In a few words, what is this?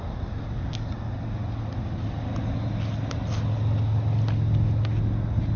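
engine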